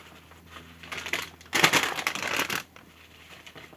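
Paper being handled, rustling and crinkling in a burst that starts about a second in and is loudest in the middle, lasting about a second and a half.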